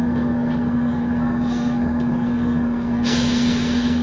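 Diesel passenger train running along the line, heard from inside the carriage: a steady rumble and drone with a strong steady hum. About three seconds in, a hiss lasts about a second.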